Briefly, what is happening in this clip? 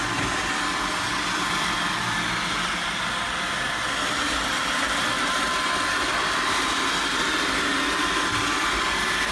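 iRobot Roomba 871 robot vacuum running as it drives across a wooden floor: a steady whir from its vacuum motor, with a thin, even whine above it.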